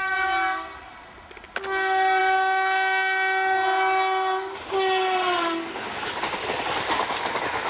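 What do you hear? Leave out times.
Electric locomotive's horn sounding three blasts.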